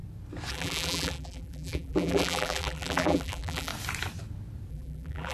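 A white shopping bag crinkling as hands handle and lift it: a rustle of about a second, a louder one lasting about two seconds, and a short one near the end.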